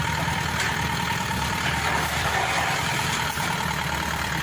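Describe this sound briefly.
Tanikaya Megatron HT88 combine harvester's diesel engine running steadily as the machine works its way down the truck's tilted bed on its rubber tracks, with a steady high whine over the engine note.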